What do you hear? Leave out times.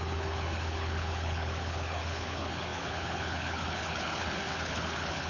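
Diesel engine of a 100 hp crawler tractor running steadily with a low hum.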